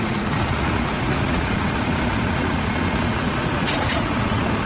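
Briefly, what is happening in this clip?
Automated side-loader garbage truck running at the curb while its hydraulic arm grabs, lifts and dumps recycling carts: a steady diesel engine run with several sharp clanks from the arm and carts.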